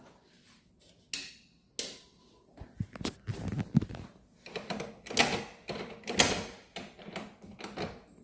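A door's lock and handle clicking and rattling as the door is unlocked and opened: two sharp clicks, then a run of irregular clicks and knocks.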